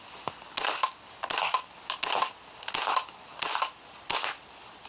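Spikes Tactical Brown Recluse integrally suppressed 9mm carbine firing with its suppressor dry: seven muffled shots at a steady pace a little under a second apart, each followed by a fainter crack. The firing stops about four and a half seconds in.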